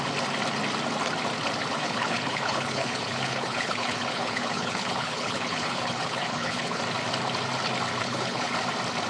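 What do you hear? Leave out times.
Garden pond waterfall running steadily, water splashing and trickling into the pond.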